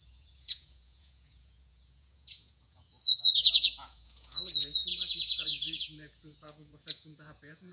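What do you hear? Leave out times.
Lined seedeaters (bigodinho) singing in several bouts, each a few quick falling whistled notes running into a fast buzzy trill. A steady high insect drone goes on underneath.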